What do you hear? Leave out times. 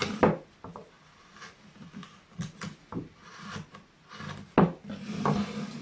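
Hand carving knife cutting and scraping into a wooden relief panel: a run of short, sharp cuts and clicks.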